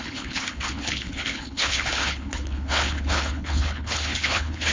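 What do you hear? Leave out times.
A kitten scratching and digging in cat litter in a plastic litter tray.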